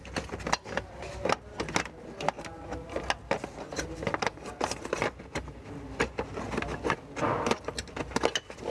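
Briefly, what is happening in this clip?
Irregular clicks, taps and rattles of a plastic seat-belt pillar trim panel being handled while the seat belt webbing and its anchor plate are fed back through it.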